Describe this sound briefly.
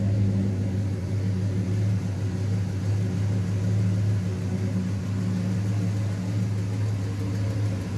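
A freshly rebuilt Pontiac 400 V8 with a Ram Air III camshaft in a 1970 Pontiac GTO, idling steadily shortly after a cold start.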